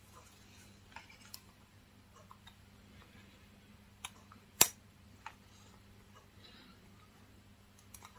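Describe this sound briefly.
Hands handling a wristwatch and its leather strap.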